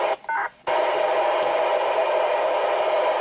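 Steady static hiss from a two-way radio's loudspeaker, the receiver's noise with the squelch open. It cuts out for about half a second near the start, then comes back.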